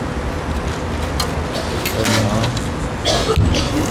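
A single recurve bow shot: the string's sharp release with a brief ring about two seconds in, then about 1.3 seconds later a sharp click as the arrow strikes the target.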